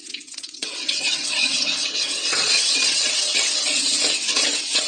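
Granulated sugar poured in a steady stream into a metal wok of hot melted ghee, making a continuous hiss that starts about half a second in.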